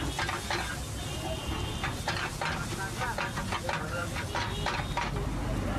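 A metal spatula clinks and scrapes against a frying pan as an egg mixture is stirred and spread, in a quick irregular series of strikes over a steady sizzle of frying.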